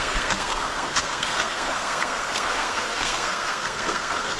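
Cross-country skis gliding through groomed classic tracks in snow: a steady scraping hiss with faint clicks now and then.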